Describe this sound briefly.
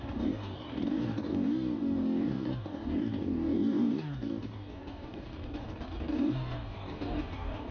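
Gas Gas EC 250 two-stroke enduro bike's engine revving up and down over and over as it is ridden off-road, its pitch climbing and dropping with the throttle, with some clatter from the bike.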